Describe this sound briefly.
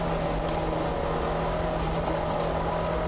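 Honda S2000 race car's four-cylinder engine heard from inside the cockpit at speed.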